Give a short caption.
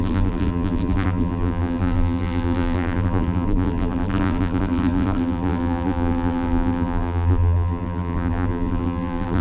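Menzi Muck M335 walking excavator's engine running steadily with its hydraulics working, heard from inside the cab.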